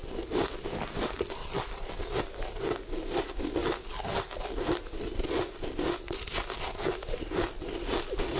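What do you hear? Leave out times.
Mouthful of crushed ice being chewed: a rapid, continuous run of crisp crunches and crackles as it breaks between the teeth.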